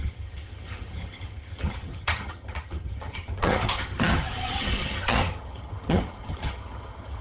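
A person shifting and rolling about on a soft bed: a string of dull thumps with rustling of bedding and clothing, busiest and loudest in the middle, then settling.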